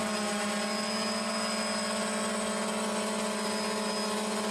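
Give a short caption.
DJI Phantom quadcopter's propellers whining: a steady, even drone hum with a high whistle above it that never changes.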